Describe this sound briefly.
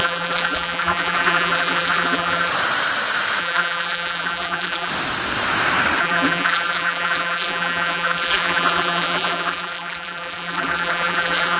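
Small sea waves breaking and washing up a sandy beach.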